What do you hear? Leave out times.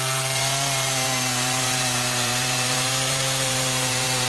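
Stihl 066 two-stroke chainsaw cutting into a big oak log at full throttle.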